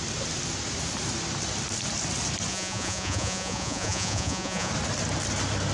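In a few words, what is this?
vehicle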